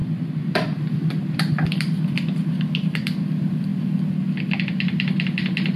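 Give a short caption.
Baking ingredients being handled at a glass bowl on a kitchen scale: rapid clicking, tapping and rustling in two long runs, with a steady low hum under the first run.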